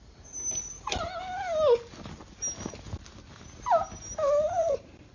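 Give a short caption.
A miniature dachshund giving drawn-out, high-pitched calls that fall in pitch.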